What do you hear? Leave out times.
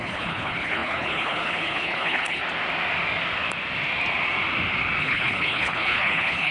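Jet engines of an Aer Lingus Airbus A320-family airliner taxiing as it turns on the runway.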